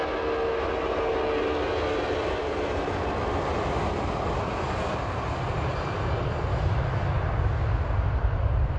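Airbus A340's four jet engines at takeoff power during the takeoff roll: a loud, steady jet roar. A humming tone in it fades after about two seconds, and a deep rumble builds near the end.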